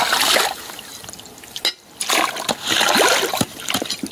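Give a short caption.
Water splashing and sloshing in several bouts as a woven basket of gravel is dipped and shaken in a shallow stream. Between the bouts, short sharp clicks and scrapes of stones and a digging tool in the wet gravel.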